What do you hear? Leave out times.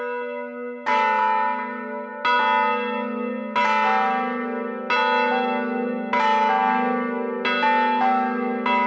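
Large bronze church bells ringing.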